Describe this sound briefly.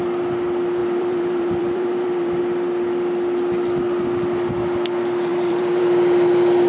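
Vintage 1970s Whirlpool 6,000 BTU window air conditioner running with its rotary compressor on.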